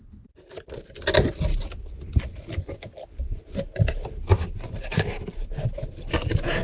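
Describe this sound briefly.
Box cutter slicing through packing tape on a cardboard shipping box.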